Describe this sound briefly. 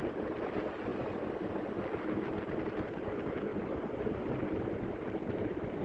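Steady drone of ship machinery heard on the open deck: several low hum tones under a constant rushing noise, with wind on the microphone.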